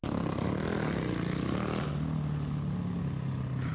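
Motorcycle engine running, cutting in suddenly about a quarter second in with a steady engine note that shifts slightly in pitch about two seconds in.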